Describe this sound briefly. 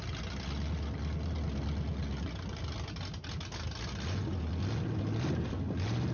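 Small-block Chevy V8, a 350 bored out to 361 cubic inches, fired up for a test run.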